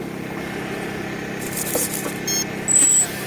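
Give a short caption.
Motors of a radio-controlled Magnus-effect model aircraft with spinning cylinder wings.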